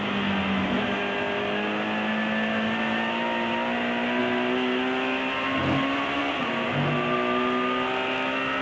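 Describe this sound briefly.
Alfa Romeo 156 S2000 race car's 2.0-litre four-cylinder engine heard from the cockpit under hard acceleration, the pitch climbing and dropping sharply again and again as it shifts up through the gears. The revs sink back between runs as it slows for corners, with a few short sharp thumps.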